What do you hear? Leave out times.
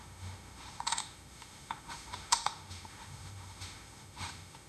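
Irregular small plastic clicks and taps from handling a DJI drone remote controller while its thumbsticks are screwed in.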